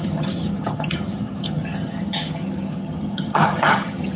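Metal spoon clinking twice against a bowl a little over halfway through, with faint small taps and scrapes of cutlery before it and a steady low hum underneath.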